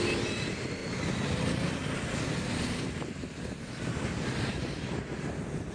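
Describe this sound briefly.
Motor vehicles of a convoy running and driving past, a steady engine rumble.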